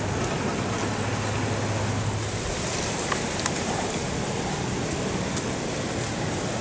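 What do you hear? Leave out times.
Woodland ambience.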